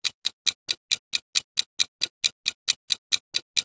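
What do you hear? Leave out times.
Clock-style ticking from a quiz countdown timer.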